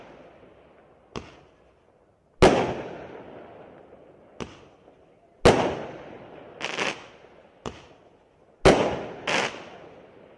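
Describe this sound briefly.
A 0.8-inch, 15-shot Roman candle firing its shots one by one.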